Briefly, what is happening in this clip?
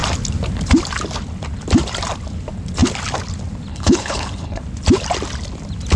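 A kvok.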